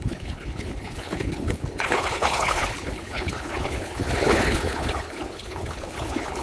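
Seawater sloshing and washing against a rock ledge, swelling from about one and a half seconds in, over a steady rumble of wind on the microphone.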